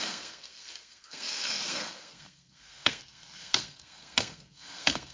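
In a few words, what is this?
sweeping leaves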